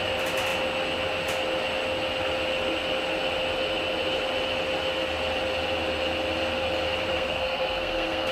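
Orona machine-room-less traction elevator car travelling down, heard from inside the car: a steady mechanical hum with a thin steady tone that stops near the end as the car comes to rest. A few faint clicks are heard.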